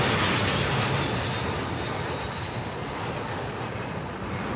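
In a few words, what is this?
jet engine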